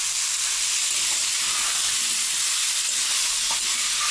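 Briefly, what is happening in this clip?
Boiled potato cubes frying with a steady sizzle in a stainless steel kadai while a steel spatula stirs them through the masala, scraping and ticking against the pan.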